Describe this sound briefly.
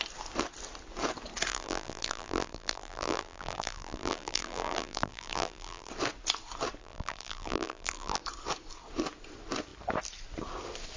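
Crunching of frozen shaved ice dusted with matcha and milk powder, bitten and chewed mouthful after mouthful, close to the microphone.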